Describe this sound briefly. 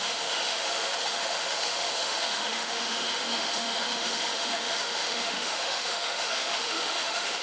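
Coconut milk bubbling steadily in a non-stick pan on low heat, at the stage where it has thickened and the coconut oil is separating out.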